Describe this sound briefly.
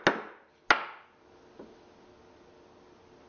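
Mallet striking a mortise chisel to chop along the marking-knife lines of a bowtie-key mortise in a wood slab.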